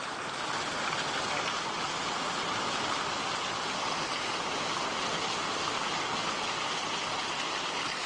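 Water from a large bronze fountain's many jets spraying and falling into its basin: a steady splashing rush of water.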